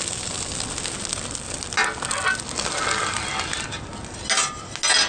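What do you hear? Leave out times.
Egg sizzling on a hot flat-top griddle while a giant omelette is rolled with a metal spatula, with scraping and clinks.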